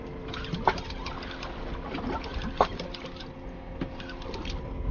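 A spinning fishing reel clicking in quick runs while a fish is fought on a bent rod, with two louder clicks about a second and three seconds in, over the steady hum of an idling boat engine and water against the hull.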